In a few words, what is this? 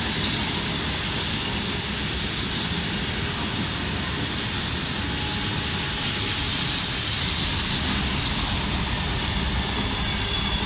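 freight train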